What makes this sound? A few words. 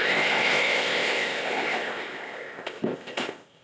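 food processor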